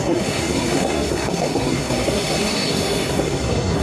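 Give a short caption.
A freight train headed by Pacific National 81 class EMD two-stroke diesel locomotives passes close by on a curve, with steady high-pitched wheel squeal and a run of sharp wheel clacks.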